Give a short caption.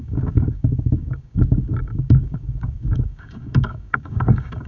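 Irregular knocks, bumps and rustling as a caught bass and fishing gear are handled in a plastic kayak, with deep thuds and a few sharp clicks.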